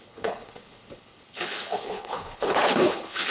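Handling of packaging: a light knock, then a paper shopping bag and cardboard boxes rustling and knocking as items are set down and taken out, loudest in the middle.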